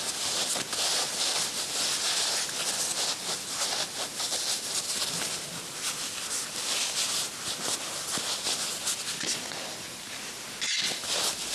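Rustling of white fiberfill stuffing being handled by hand and pushed into a crocheted yarn piece, in uneven soft scratchy bursts, with one brief louder rustle near the end.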